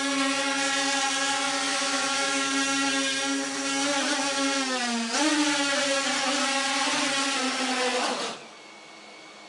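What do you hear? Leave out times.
Wingsland M5 quadcopter's motors and propellers hovering with a steady, powerful-sounding whine.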